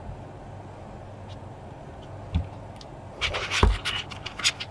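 Hands handling small plastic and magnet pieces on a desk mat: a faint click, then from about three and a half seconds in a short run of scraping and clicking with one low knock.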